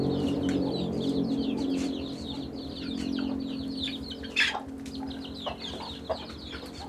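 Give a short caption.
Chickens clucking.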